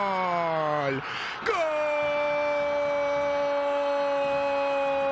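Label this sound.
commentator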